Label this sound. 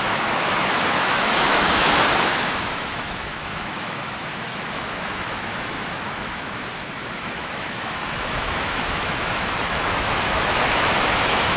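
ocean waves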